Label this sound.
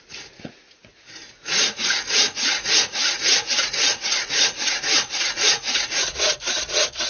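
bow saw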